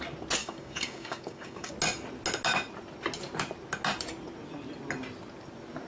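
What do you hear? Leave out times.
Utensils and a ceramic spoon clinking against a porcelain bowl and plate as a wide noodle is lifted out.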